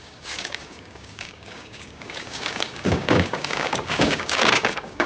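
Paper rustling and crinkling as a letter is taken out and unfolded, in irregular bursts that are busiest from about two and a half to four and a half seconds in, with a few soft knocks of handling.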